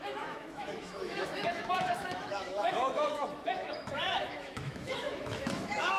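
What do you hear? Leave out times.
Basketball bouncing on a gym floor during play.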